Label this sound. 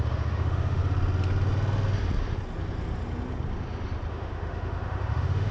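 motorcycle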